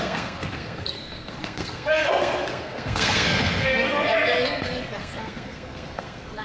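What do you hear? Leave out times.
Indoor futsal play on a hardwood gym court: players shouting and calling to one another, the ball being kicked and bouncing off the floor, all echoing in the hall. Short high sneaker squeaks come through now and then.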